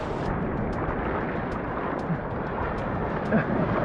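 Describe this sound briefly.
Sea surf washing and splashing around an action camera held at the water's surface, with wind on the microphone: a steady rushing noise with scattered small clicks.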